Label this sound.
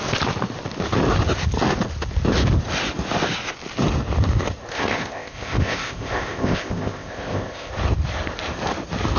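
footsteps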